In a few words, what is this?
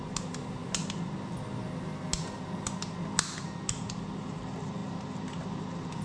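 frying meat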